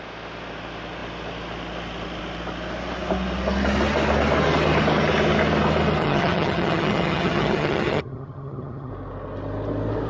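John Deere 450J LGP crawler dozer running and moving on its tracks: a steady diesel engine hum with heavy mechanical noise. It grows louder about three seconds in, drops off sharply at a cut about eight seconds in, then builds again near the end.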